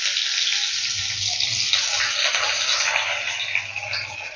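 Chopped onions sizzling in hot mustard oil with panch phoron in a kadai: a steady frying hiss with small crackles that slowly quietens toward the end.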